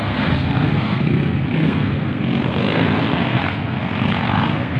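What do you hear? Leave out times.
Racing motorcycle engines running on a dirt track: a loud, steady engine drone with no break.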